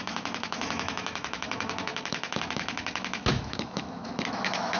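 Machine gun firing blanks in a long sustained burst of rapid, evenly spaced shots, then one loud deep blast a little past halfway, followed by scattered short bursts and single shots.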